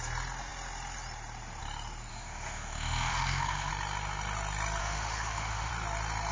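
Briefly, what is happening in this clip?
Farm tractor's diesel engine running under load while plowing, growing steadily louder as the tractor approaches.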